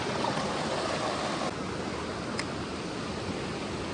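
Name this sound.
stream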